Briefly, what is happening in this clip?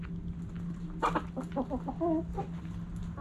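Chickens clucking.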